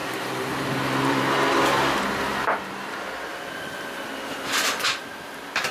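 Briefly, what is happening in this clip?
Wooden chopsticks clicking and scraping on a ceramic plate: a few sharp taps early on.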